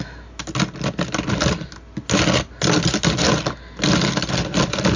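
Hands rummaging through makeup brushes and other items on a table: an irregular run of clicks, knocks and rustles, busiest about the middle.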